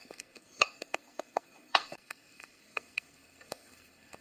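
Irregular clicks and light knocks of a knife against a small bowl as food is cut in it, the loudest about a second and two seconds in.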